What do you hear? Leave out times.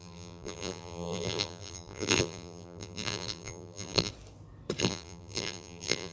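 A small metal hand hoe chopping repeatedly into stony soil.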